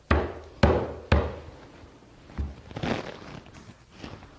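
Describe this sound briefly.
Wooden top rail being knocked down onto glued mortise-and-tenon joints.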